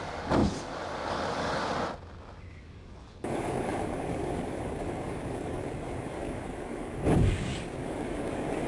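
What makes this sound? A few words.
black powder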